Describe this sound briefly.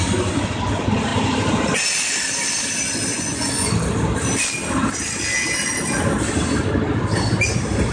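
A train passing close by, led by EMD GP38-2 diesel locomotives with their 16-cylinder two-stroke engines.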